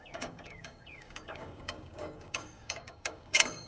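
Metal spatula and wire fish-grilling basket clicking and scraping against a gas grill's cooking grates, an irregular run of light metallic clicks with one sharper clack about three and a half seconds in.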